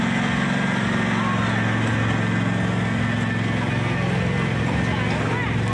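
Small engine of a trackless kiddie train ride running steadily at low speed, a constant hum, with faint children's voices above it.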